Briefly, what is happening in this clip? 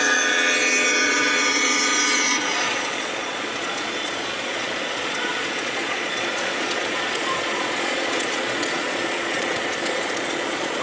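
Lionel O-gauge model diesel locomotive sounding its horn.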